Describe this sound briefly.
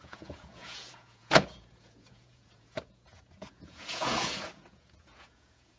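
Hands handling a thin sheet of rolled dough on a wooden board: scattered rustles and soft pats.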